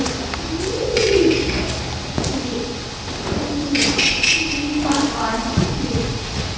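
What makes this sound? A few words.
pigeon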